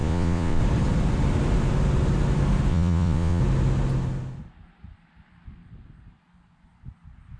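Chevrolet C10 pickup engine heard from inside the cab at a steady cruise, its steady drone mixed with road and wind noise. The sound fades out about four and a half seconds in, leaving only faint low rumbles and thumps.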